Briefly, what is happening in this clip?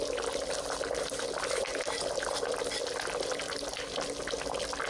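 A pot of chicken broth with cabbage simmering, bubbling with many small irregular pops.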